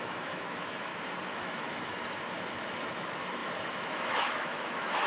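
Steady road and wind noise inside a car towing a caravan at road speed, with light ticking rattles. Near the end two oncoming cars whoosh past in quick succession.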